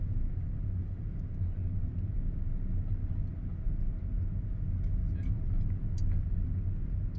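Steady low rumble of a moving vehicle, engine and road noise heard from on board as it drives along.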